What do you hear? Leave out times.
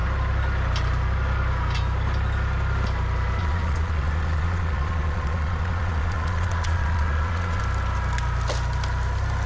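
Kubota compact tractor's diesel engine running steadily under load as its front loader pushes through a brush pile, with a faint whine drifting in pitch.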